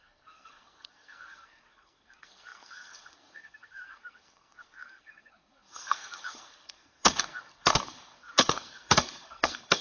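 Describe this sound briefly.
A large flock of white-fronted geese honking steadily overhead.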